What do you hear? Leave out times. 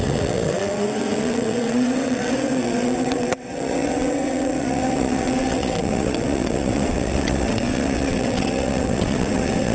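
Race snowmobile engines.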